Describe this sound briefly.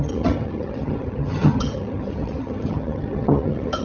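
Chopsticks stirring diced pork belly in a ceramic bowl, clinking against the bowl several times at irregular intervals.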